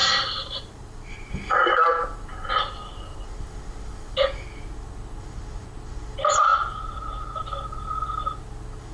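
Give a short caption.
Ghost box (spirit box) sweeping through radio stations.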